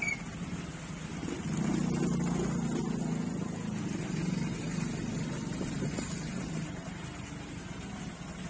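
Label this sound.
motorcycle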